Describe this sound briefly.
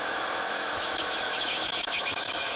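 Rental go-kart engine heard onboard at racing speed, its pitch rising and falling as the kart accelerates out of corners and lifts for the next.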